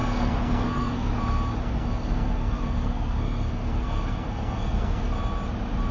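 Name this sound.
boat hoist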